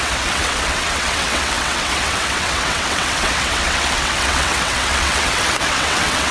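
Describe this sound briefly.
Steady rainfall, growing gradually heavier.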